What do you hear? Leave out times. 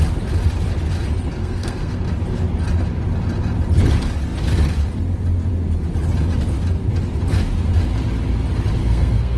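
Scania N230UD OmniCity bus heard from inside on the move: the Scania DC9 five-cylinder diesel drones low and steady, with occasional knocks and rattles from the body and fittings.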